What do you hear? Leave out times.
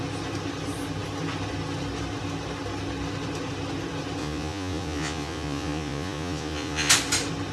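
Steady hum of a running kitchen appliance, with a few sharp pops and crackles scattered through from food cooking in a lidded frying pan.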